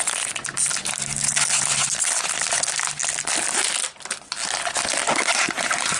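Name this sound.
foil wrapper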